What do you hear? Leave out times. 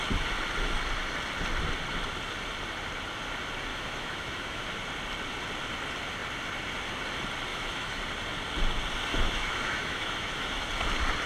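Whitewater rapids rushing steadily around a kayak running through them, with a few louder splashes from the water and paddle against the hull.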